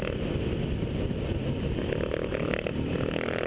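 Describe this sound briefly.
Single-cylinder four-stroke enduro motorcycle running hard on a dirt track, heard from on the bike, with heavy wind rush on the microphone. The engine note rises and falls with the throttle, and there are scattered knocks from the rough surface.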